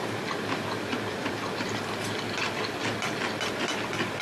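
Eating utensils clicking and scraping against a bowl while food is scooped up: faint, sparse clicks at first, coming quicker and louder, several a second, from about halfway through.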